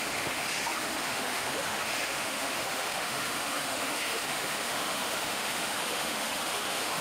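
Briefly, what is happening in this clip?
A rocky forest river running steadily over stones, with a small waterfall's continuous rush.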